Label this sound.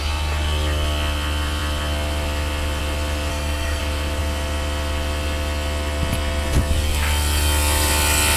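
ABS pump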